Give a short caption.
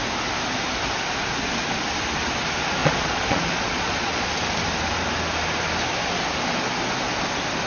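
Steady hiss of outdoor street background noise, with a few faint clicks.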